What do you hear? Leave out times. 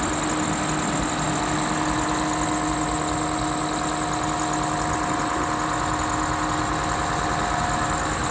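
Claas Lexion 760 combine harvester's Mercedes-Benz V8 diesel engine running steadily, heard up close.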